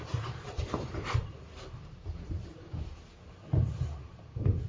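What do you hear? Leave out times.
Cotton-gloved hands rubbing and handling a sneaker and its insole, with a few soft knocks.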